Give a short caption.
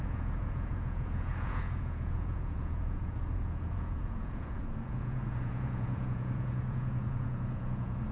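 Truck's diesel engine pulling under load up a steep grade, running steadily.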